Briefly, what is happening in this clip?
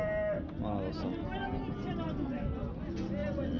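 Cattle mooing: several long, overlapping moos.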